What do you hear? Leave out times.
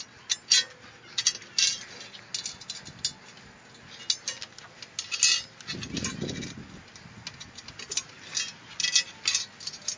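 Small metal parts clinking and clicking as T-bolts are handled and fitted into metal rack rails and tracks, in scattered sharp clinks throughout.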